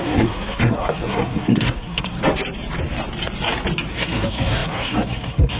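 Irregular knocks and thumps with rustling as plastic-wrapped sacks are hauled out of a compartment under a bus floor and the floor panel is handled. The loudest thump comes near the end.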